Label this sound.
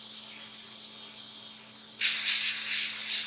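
airbrush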